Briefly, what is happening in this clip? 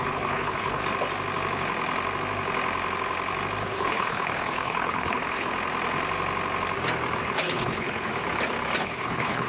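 Backhoe engine running while the bucket digs soil and roots, with the engine note shifting up and down several times as the hydraulics take load. A few sharp knocks and clunks from the bucket and boom sound over it.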